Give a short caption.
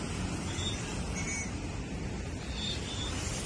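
Steady rushing noise of wind buffeting the microphone, mixed with traffic from the flyover.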